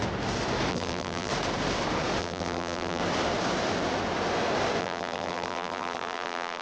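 Steady wind rush on the microphone of a Suzuki Gixxer 250 motorcycle ridden at high speed.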